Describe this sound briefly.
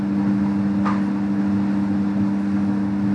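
A steady low electrical hum made of two even tones, over a faint hiss, with a few faint clicks.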